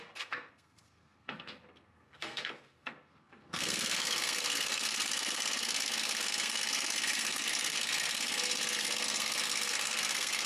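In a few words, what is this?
impact wrench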